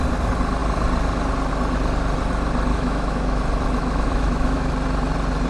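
The single-cylinder engine of a BMW G310GS motorcycle running steadily while it is ridden.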